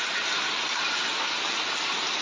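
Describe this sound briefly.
Torrential rain pouring down, a steady dense patter with a few sharper clicks of drops striking nearby surfaces.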